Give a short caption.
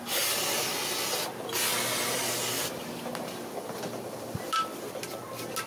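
Aerosol spray can hissing in three bursts at a car's front brake rotor and hub.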